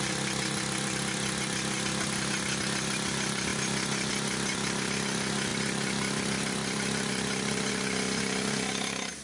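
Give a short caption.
Compressed air hissing.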